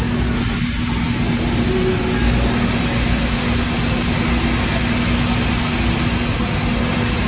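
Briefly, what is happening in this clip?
A blower motor running steadily: a constant rush of air with a low, even hum underneath.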